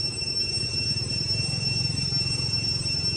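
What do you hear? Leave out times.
A steady, high-pitched insect drone, typical of cicadas, runs unbroken over a low rumble.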